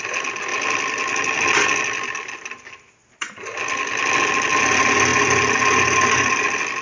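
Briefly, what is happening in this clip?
Domestic straight-stitch sewing machine stitching a test seam through cloth with a newly fitted needle.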